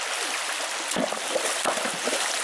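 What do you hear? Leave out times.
Shallow rocky stream running steadily, with frequent short splashes as people wade through it and work their hands in the water.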